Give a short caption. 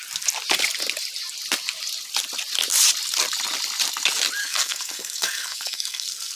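Banana pseudostem being stripped by hand: its leaf sheaths crack, snap and tear off in irregular bursts.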